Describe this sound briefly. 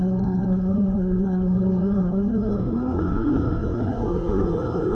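Micro sprint car engine heard from inside the cockpit.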